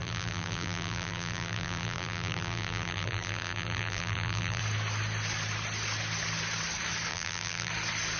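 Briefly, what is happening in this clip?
Backyard pond waterfall and fountain splashing steadily into the water, with a steady low mechanical hum underneath.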